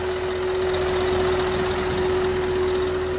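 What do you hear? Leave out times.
Scania R500's 16-litre V8 diesel idling steadily.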